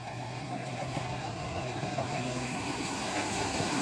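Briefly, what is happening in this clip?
A dubbed-in motor-vehicle engine idling with a steady low hum, fading in from silence and growing steadily louder, used as the sound for a toy pickup truck.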